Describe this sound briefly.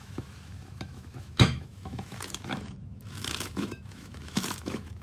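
Hands squeezing and kneading thick slime: a dense run of sticky pops and crackles.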